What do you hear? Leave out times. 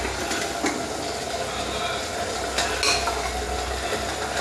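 Metal utensil clinking and scraping against a stainless steel steamer as steamed rolls are lifted out.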